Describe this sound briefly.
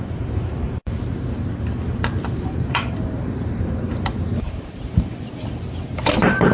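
Metallic clicks and clinks as a rubber coolant hose with a worm-drive clamp is worked off a motorcycle engine's water pump by hand.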